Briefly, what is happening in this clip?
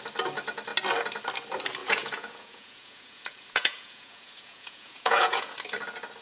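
Bacon and ham pieces sizzling in rendered pork fat in a pot. A utensil scrapes against the pot in three loud bursts and clicks a few times as the pieces are scooped out.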